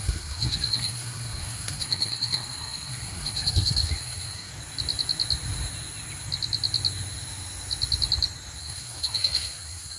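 Insects chirping: short trains of about five quick pulses, repeating roughly every second and a half, over a steady high whine, with a low rumble underneath.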